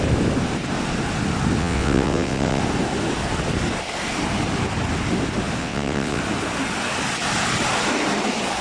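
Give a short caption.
Wind buffeting the microphone over the wash of ocean surf, rising and falling in gusts.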